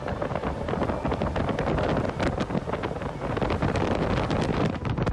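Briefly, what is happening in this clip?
Wind buffeting a microphone on a moving motorcycle, with road and engine noise underneath.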